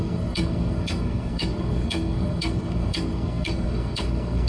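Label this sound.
ticking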